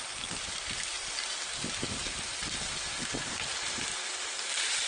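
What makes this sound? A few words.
frying meat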